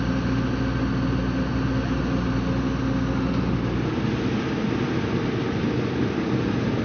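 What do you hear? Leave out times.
Claas Lexion 560 combine harvester running.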